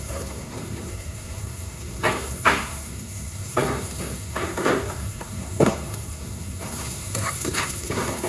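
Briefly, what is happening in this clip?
Chopped onion and garlic sizzling in oil in a nonstick wok as they fry toward golden brown, stirred with a spatula that scrapes and knocks against the pan at irregular moments.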